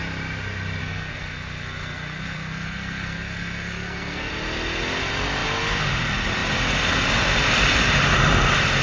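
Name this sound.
motorcycle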